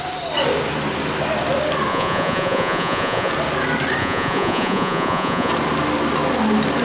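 A pot of soup simmering on the stove: a soft, steady bubbling with an occasional small pop. A brief loud hiss comes in the first half second.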